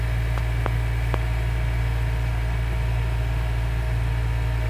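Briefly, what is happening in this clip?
Steady low mechanical hum with a faint hiss over it, unchanging throughout.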